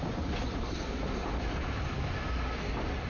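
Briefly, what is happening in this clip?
Southern Railway Bulleid Battle of Britain class steam locomotive 34072 257 Squadron pulling its train out of the station, its coaches rolling past with a steady low rumble and repeated clicks over the rail joints.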